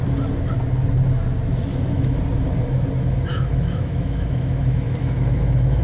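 Steady low rumble of a Black Hawk helicopter's rotor and turbine engines running over a city street, mixed with road traffic.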